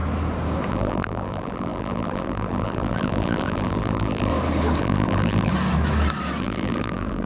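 A steady low rumble that eases a little about six seconds in, with a few faint clicks over it.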